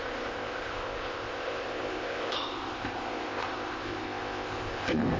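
Steady machine hum made of several even tones. Over it come a few faint, light clicks and a soft knock near the end as white PVC pipe fittings are handled and fitted together.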